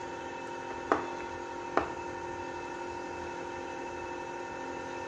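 Two sharp knocks about a second apart, a spoon striking the cooking pot while the korma is stirred, over a steady background hum.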